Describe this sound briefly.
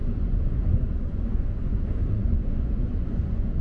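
Steady low rumble of a moving passenger train heard from inside the carriage, its wheels running over the rails.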